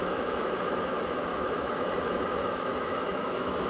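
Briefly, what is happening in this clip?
Pressurised kerosene stove burner burning used cooking oil, its flame giving a steady hiss.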